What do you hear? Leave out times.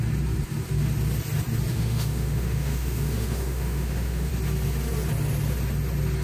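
Commercial pressure washer's gas engine running steadily, a deep even hum, with the hiss of high-pressure water on concrete.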